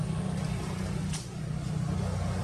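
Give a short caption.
A steady low rumble, like a motor running, with a few short faint clicks.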